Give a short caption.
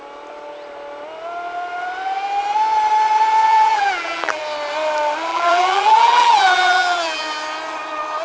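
Electric RC powerboat (MHZ Lizard) with a KB 45-77 brushless motor on a 6S pack, running at speed: a high motor whine that rises and falls in pitch with throttle and turns.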